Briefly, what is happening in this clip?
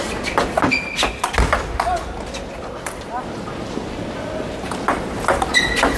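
Table tennis rallies.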